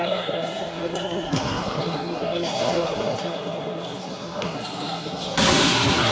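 Indoor volleyball rally in an echoing gym hall: a sharp ball strike about one and a half seconds in, with players' voices. Near the end comes a sudden loud burst of crowd and player shouting as the attack at the net is played.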